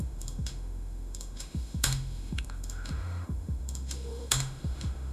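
Computer keyboard keys and mouse buttons clicking at irregular intervals, several a second with a few sharper ones, over a steady low hum.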